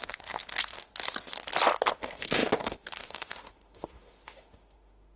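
Foil wrapper of a Panini Chronicles baseball card pack being torn open and crinkled in the hands, a dense run of crackling and rustling that thins out after about three and a half seconds into a few faint ticks and then quiet.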